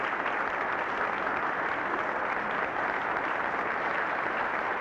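Concert audience applauding steadily, greeting the performers as they take the stage.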